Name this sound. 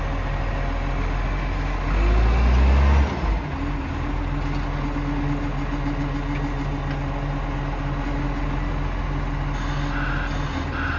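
garbage truck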